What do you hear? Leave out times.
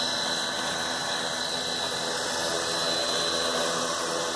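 Blade Chroma quadcopter's electric motors and propellers spinning on the ground with a steady high-pitched whine, its nearly drained battery leaving too little power to lift off.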